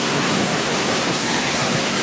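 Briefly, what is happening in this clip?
Waterfall rushing.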